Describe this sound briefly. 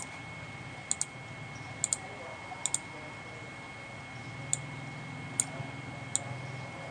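Computer mouse button clicking.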